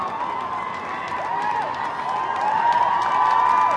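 Crowd cheering and shouting, swelling to its loudest about three seconds in, with rapid clicks running through it.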